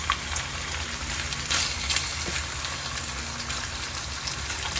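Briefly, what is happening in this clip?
Slices of sweet-cured pork tocino sizzling and crackling in oil in a nonstick frying pan, over a low steady hum.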